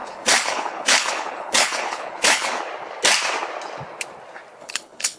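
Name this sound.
pistol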